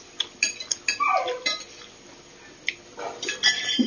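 Metal spoons clinking against ceramic bowls and a metal pot during a meal: a string of short, sharp clinks, with a brief falling squeak about a second in.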